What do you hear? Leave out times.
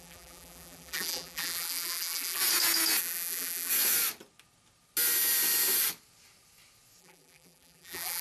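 Cordless drill/driver driving the bracket screws of an in-ceiling speaker into the ceiling board, in three runs.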